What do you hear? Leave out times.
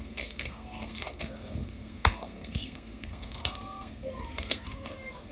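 Corgi puppy chewing and tugging at a plush fabric donut toy: faint, irregular scratchy crackles and tearing-like clicks from its teeth working the fuzzy fabric.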